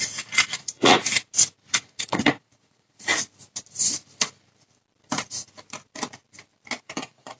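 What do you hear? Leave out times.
Hands working pastry lattice strips on a fluted metal tart tin: scattered short knocks and scrapes, a few louder ones, with quiet gaps between.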